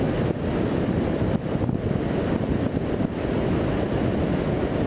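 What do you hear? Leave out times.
Street luge rolling downhill at speed: wind on the microphone and urethane wheels on asphalt make a loud, steady rumble.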